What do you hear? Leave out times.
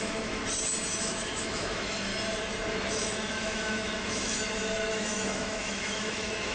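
Double-stack intermodal well cars rolling past at steady speed.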